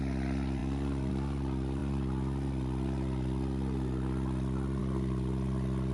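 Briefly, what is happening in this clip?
Diesel tractor engine running steadily at full throttle under heavy load while pulling a weighted sled.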